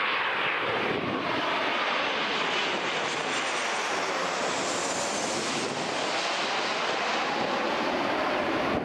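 Boeing 737-800's CFM56-7B turbofan engines on landing approach, a loud steady rush of jet noise with slowly sweeping changes in tone as the airliner passes low overhead. The noise drops away suddenly about eight and a half seconds in, leaving wind on the microphone.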